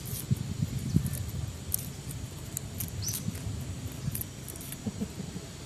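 Outdoor ambience with a low rumble and scattered small clicks and taps as food and a knife are handled over a bowl. A bird gives a short falling chirp twice, near the start and about three seconds in.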